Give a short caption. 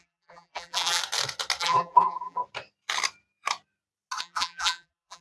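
Toy plastic and wooden play-food pieces handled by hand: short bursts of clicking, knocking and clattering as pieces are pulled apart, set down on a wooden cutting board and rummaged in a wooden crate, with quiet gaps between.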